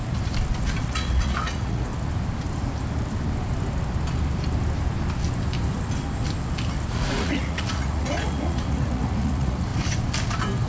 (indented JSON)
{
  "title": "Valdisotto SO, Italia - insects 2",
  "date": "2012-08-18 17:38:00",
  "latitude": "46.45",
  "longitude": "10.37",
  "altitude": "1376",
  "timezone": "Europe/Rome"
}